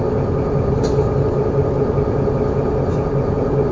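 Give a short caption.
Inside a city bus under way: the engine and drivetrain hum steadily with a constant whine, and the cabin fittings give occasional clicks and rattles.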